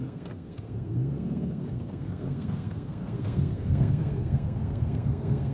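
Car engine and tyre rumble inside the cabin of a moving car, a low steady noise that grows a little louder about three and a half seconds in.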